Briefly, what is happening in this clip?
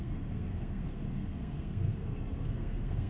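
Car heard from inside the cabin while driving: a steady low rumble of engine and road noise, with a few faint clicks.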